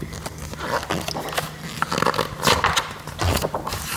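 Pages of a large hardcover book being leafed through: irregular paper rustles and soft handling knocks.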